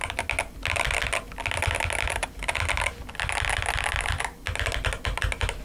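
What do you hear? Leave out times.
Typing on a Groovestone GS104 mechanical keyboard with light Honey switches and PBT keycaps: quick runs of key clacks in bursts separated by short pauses.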